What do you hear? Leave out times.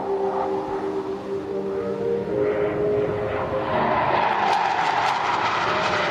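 Hawker Hunter F58A jet's Rolls-Royce Avon turbojet in flight: a whining tone that shifts in pitch while the jet is distant.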